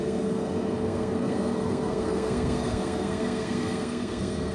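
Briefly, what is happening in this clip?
Twin jet engines of an easyJet Airbus A320neo-family airliner running at low power on the runway, a steady whine over a low hum.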